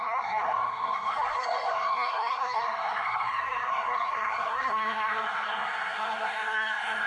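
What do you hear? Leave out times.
Sirens of passing fire trucks and an ambulance sounding together: slow rising and falling wails overlapping with rapid yelps.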